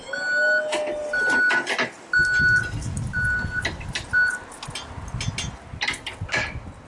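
Yale forklift's warning alarm beeping about once a second, stopping about two-thirds of the way through, over the forklift's low running rumble, which comes in after a couple of seconds. Several sharp knocks and clatters are mixed in, the loudest near the end.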